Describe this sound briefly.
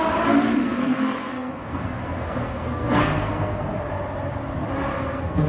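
Ferrari F12berlinetta V12 accelerating hard past in a road tunnel.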